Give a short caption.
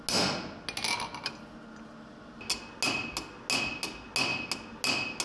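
Hand hammer striking metal on the anvil.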